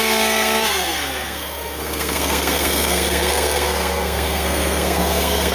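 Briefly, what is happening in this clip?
Small two-stroke carving chainsaw revving up and cutting into a wooden owl carving, its pitch wavering under load.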